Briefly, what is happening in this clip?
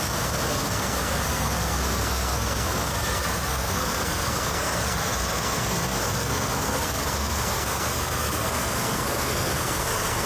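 Large outdoor fountain's jets splashing and falling into the basin: a steady rushing hiss of water, with a low rumble underneath.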